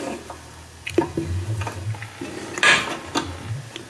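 Small metallic clicks and taps as a hex key and fingers work the side-guide set screws on a small benchtop bandsaw. One sharper click with a short ring comes a little under three seconds in.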